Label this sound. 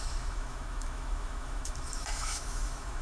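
ladle and pot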